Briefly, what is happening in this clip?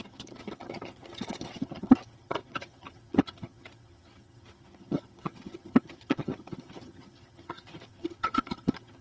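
Tire irons clicking, knocking and scraping against an aluminum motorcycle wheel rim and rubber as a new tire is levered onto it by hand. The clicks are irregular, over a steady low hum.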